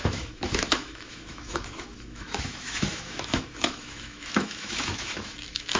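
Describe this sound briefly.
Rustling and crinkling of packing material as a cardboard shipping box is unpacked, with a foam sheet and plastic air-cushion packing handled and light knocks against the cardboard.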